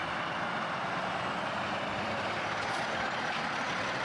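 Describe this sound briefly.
Highway traffic passing close by: the noise of heavy trucks and a bus, their tyres and diesel engines.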